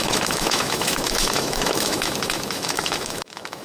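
Wood fire crackling with irregular sharp pops, fading away and cutting off abruptly about three and a half seconds in.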